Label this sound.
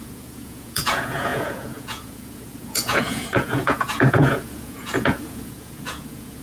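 ticking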